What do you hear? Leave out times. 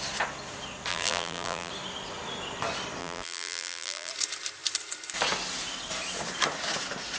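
Paper pages of a thick handbound book being leafed through and turned by hand: a run of short crisp paper rustles and flicks.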